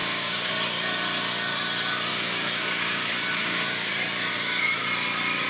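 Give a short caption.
Pressure washer running steadily: the constant drone of its engine under the hiss of the water spray.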